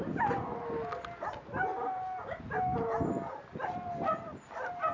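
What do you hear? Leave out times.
Dogs barking, yipping and whining in a continuous stream of short calls.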